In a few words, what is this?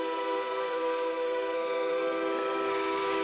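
steam whistle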